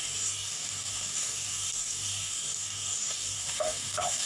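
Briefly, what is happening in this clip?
Whole spices and shahi jeera (black cumin) sizzling in hot oil in a pot, the oil tempering the spices.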